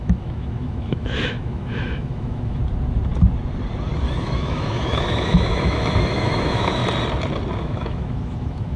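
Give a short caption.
Electric wheel-drive motor and gears of a Hart 40V self-propelled lawn mower whining as it carries a rider, over a low rumble.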